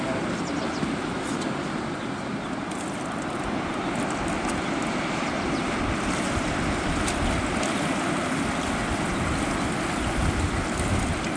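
Steady wind rushing over the microphone, gusting in the low end, with a few faint clicks in the second half.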